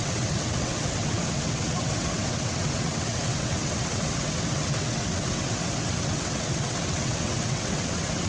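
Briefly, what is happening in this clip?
Waterfall pouring into a pool: a loud, steady rush of falling water that does not change.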